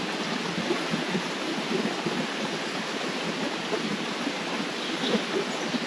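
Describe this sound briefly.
Steady rush of flowing river water.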